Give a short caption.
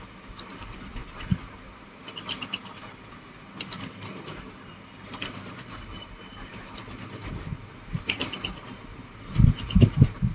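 Hands rolling a soft clay paste between the palms into a thin coil.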